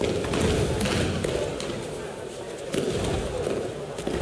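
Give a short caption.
Sharp slaps and thuds of aikido breakfalls and bodies landing on tatami mats as partners are thrown, repeated irregularly, over a steady murmur of many voices in a large hall.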